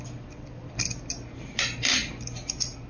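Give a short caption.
Sanrenmu folding multi-tool knife being handled: scattered sharp metal clicks as screwdriver bits are fitted into its bit holder and the tools are folded.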